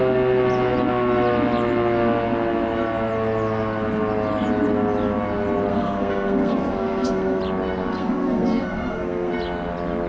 Bonaforth, Deutschland - BonaforthSamstagMittag
Bonaforth, village, Saturday, 12am, siren's wailing, church bell, Rode NT4, Fostex FR2
Hann. Münden, Germany